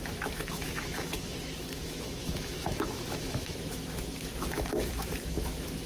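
A utensil stirring a thick Parmesan-and-egg paste in a glass bowl, with soft scattered clicks against the glass and one louder knock about four and a half seconds in.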